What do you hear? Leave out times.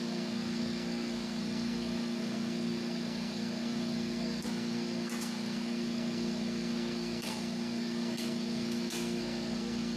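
Steady electric machine hum with scattered light clicks and metal taps from tools.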